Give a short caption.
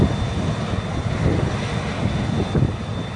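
Twin turbofan engines of a Cessna Citation business jet running at idle, a steady whine with high-pitched tones.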